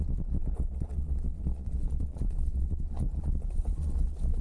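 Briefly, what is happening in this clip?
Full-suspension mountain bike riding down a rough, leaf-covered dirt trail: a constant low rumble of wind on the camera's microphone, with rapid irregular knocks and rattles from the tyres and bike over the bumps.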